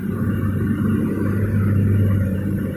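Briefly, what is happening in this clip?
Road traffic on a bridge running steadily with a low engine hum, mixed with the rush of water pouring over a small concrete weir.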